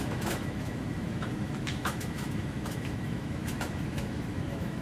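Steady low rumble of building-site background noise with scattered light knocks and clicks as a ceiling tile and stepladder are handled, and a faint steady high tone.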